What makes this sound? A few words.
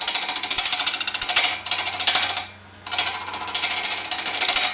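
wood lathe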